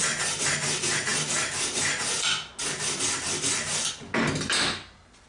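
Wire brush scrubbing soot off a fresh MIG weld on steel, in quick back-and-forth scraping strokes about four or five a second, with a short pause partway. Two loud knocks of steel near the end.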